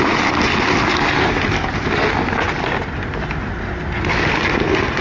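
Crumpled old newspaper and brown wrapping paper rustling and crinkling as hands dig through a cardboard box and lift out a paper-wrapped jar, quieter for a moment midway.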